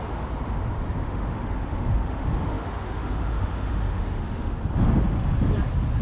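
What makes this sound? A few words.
traffic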